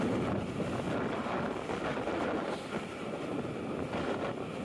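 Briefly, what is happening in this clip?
Steady wind rush over the microphone, with engine and tyre noise from a motorbike moving along a road.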